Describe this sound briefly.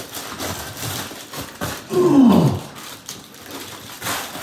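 Packaging crinkling and rustling as a package is handled and opened.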